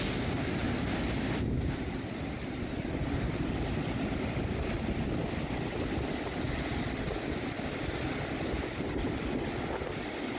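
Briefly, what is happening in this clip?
Sea surf breaking and washing over shoreline rocks, a steady rushing wash with low rumble from wind on the microphone.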